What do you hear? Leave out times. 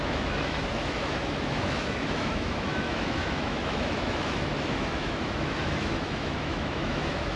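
Rushing water of a cruise ship's churning wake and wind over the open deck, with wind buffeting the microphone.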